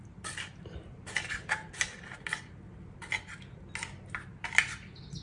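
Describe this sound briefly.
A spoon clicks and scrapes against a metal can and a small bowl while wet cat food is scooped out, in many short taps.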